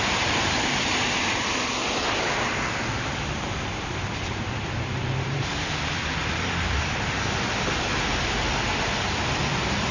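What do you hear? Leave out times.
Cars driving through deep floodwater one after another, tyres sending up hissing sheets of spray over a low engine hum.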